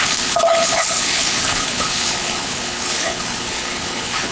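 Hot fried okra and oil sizzling faintly as the okra is scraped out of the skillet with a spatula, with a few short scrapes about half a second to a second in.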